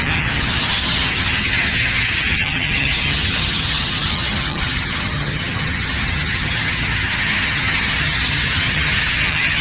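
Traffic on a wet city street: a steady hiss of car tyres on wet tarmac over a low rumble, swelling about halfway through as another car goes by.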